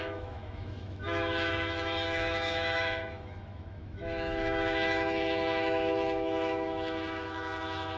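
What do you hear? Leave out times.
Canadian National freight locomotive's air horn sounding the grade-crossing signal, long, long, short, long, as a multi-note chord.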